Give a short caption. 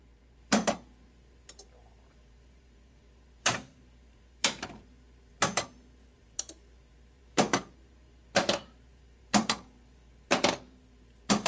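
Williams Whirlwind pinball machine in solenoid test mode, firing its coils one after another.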